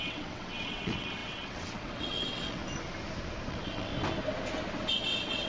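Steady street traffic with repeated short, high vehicle horn beeps, five in all. Two sharp knocks fall in between as a glass and the blender jar are set down on the counter.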